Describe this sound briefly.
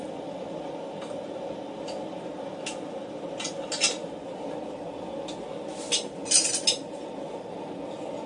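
Steel tools clinking against a steel bench vise as a hot bar is clamped in its jaws: a few separate metallic clinks.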